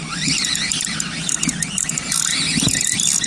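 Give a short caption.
Spinning reel being wound in during a lure retrieve: irregular mechanical clicks from the reel and a high hiss that comes and goes.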